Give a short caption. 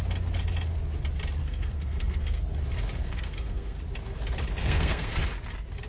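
Suburban's engine running, heard from inside the cab as it drives off mud.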